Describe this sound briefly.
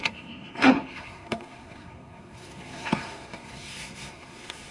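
A 3/4-inch ratchet and socket driving a 4-foot helical earth anchor into the ground: irregular metallic clicks and clanks, some in quick runs, as the handle is worked back and forth against a stiff anchor.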